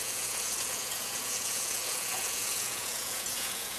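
Chopped onions frying in hot oil in a pan, a steady sizzle, as they cook toward golden brown.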